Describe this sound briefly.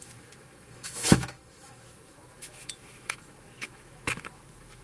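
Handling noises on a tabletop: a few sharp knocks and clicks.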